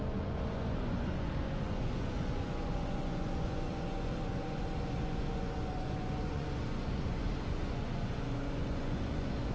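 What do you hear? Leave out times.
Honda CRF1000L Africa Twin's parallel-twin engine running under steady throttle on the move, with wind rushing over the microphone.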